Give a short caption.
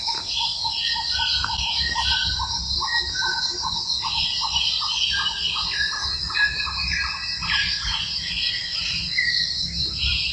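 Steady high-pitched chorus of insects in the forest.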